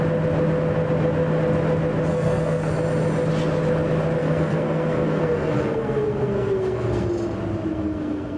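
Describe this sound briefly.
Electric locomotive heard from inside its cab, running slowly at a steady speed with a steady whine and a low hum.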